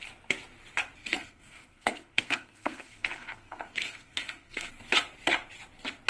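A spoon stirring a wet mixture of boiled corn, chopped peppers and tomato in sauce in a bowl: quick, irregular strokes, two or three a second.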